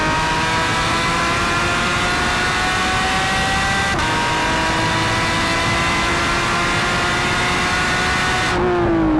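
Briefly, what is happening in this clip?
Porsche 718 Cayman GT4's 4.0-litre flat-six through a JCR exhaust, heard from inside the cabin. It pulls hard with the revs climbing.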